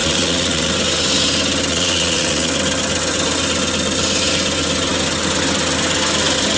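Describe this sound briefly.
CR708 common rail test bench running steadily as it holds rail pressure for a Bosch injector's leak test.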